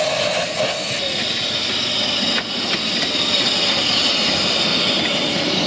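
15-inch gauge miniature steam locomotives running slowly past one after another, with a steady hiss of escaping steam over the rumble of wheels on rail. A thin high tone sits over the noise throughout.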